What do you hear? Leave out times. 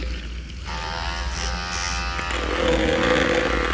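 StyloPro electric makeup brush cleaner spinning a brush in soapy water inside its bowl.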